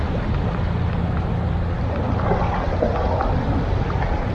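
Steady outdoor shoreline ambience: small waves lapping and trickling among rocks at the water's edge, over a low, even rumble.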